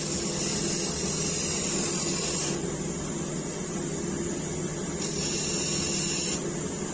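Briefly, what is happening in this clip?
Grinding machine motor running steadily with a hum.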